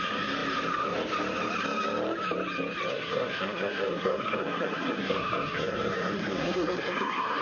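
Ford Mustang doing donuts, its tires squealing without a break over the running engine.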